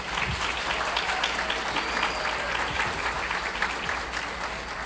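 Audience applause: many hands clapping densely, slowly thinning out toward the end.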